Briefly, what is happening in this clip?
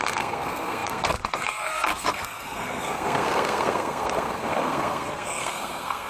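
Onboard sound of a 1/10 electric RC touring car racing on asphalt: the Hobbywing V10 21.5T brushless motor whines up and down with the throttle over drivetrain and tyre noise.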